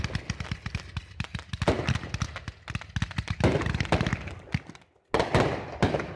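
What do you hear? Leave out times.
Aerial fireworks finale: rapid volleys of shell bursts and crackling.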